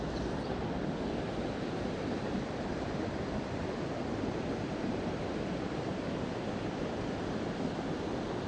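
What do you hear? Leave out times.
Steady rushing noise of wind buffeting the microphone over flowing river water, with no distinct events standing out.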